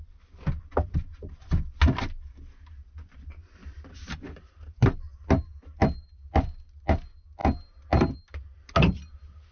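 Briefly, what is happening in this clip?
Hammer blows fastening fresh-sawn boards to a log wall.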